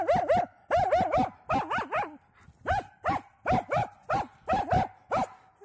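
Hunting dog barking repeatedly in quick runs of sharp barks, about three a second with brief pauses between runs.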